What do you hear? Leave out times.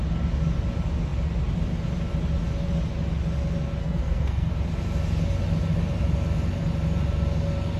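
Jet airliner's engines at taxi power.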